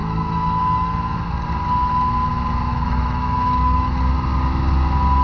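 Honda S2000's high-revving four-cylinder engine at full throttle, pulling hard in one gear from about 6,500 to over 8,000 rpm, heard from inside the cabin through its test-pipe and Fujisubo exhaust. The engine gets a little louder toward the end, and a steady high whine runs underneath it.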